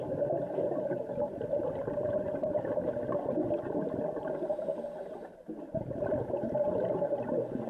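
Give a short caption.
Underwater pool noise picked up by a submerged camera.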